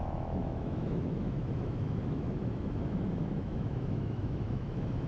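KTM 1290 Super Duke R Evo's V-twin engine running at a steady cruising speed, heard through heavy, even wind rush on the helmet-mounted camera's microphone.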